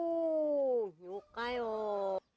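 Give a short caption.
Two long, drawn-out vocal cries.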